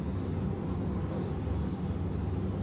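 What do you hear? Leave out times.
Brazing torch flame burning steadily on a copper refrigerant line, heating the solenoid valve joint to unsweat it, over a constant low hum.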